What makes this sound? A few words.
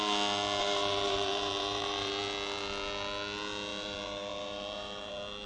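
model aeroplane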